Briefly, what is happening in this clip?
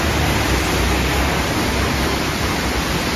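Istobal M'Start rollover car wash running its Infinite mousse foam and brush wash: a steady rush of water and foam pouring over the spinning brushes as they scrub the car, over a steady low hum of the gantry's motors.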